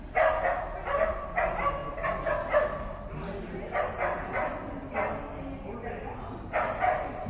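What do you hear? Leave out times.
A dog barking in repeated bursts of several quick barks, with short pauses between the bursts.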